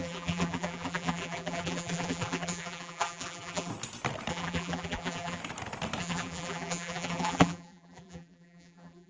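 Fast typing on a computer keyboard: a dense clatter of key clicks that stops abruptly about seven and a half seconds in.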